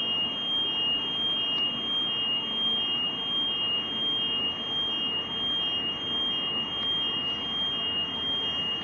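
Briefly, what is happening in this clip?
Jet airliner engine noise heard through terminal window glass: a steady rumble under a high, even whine.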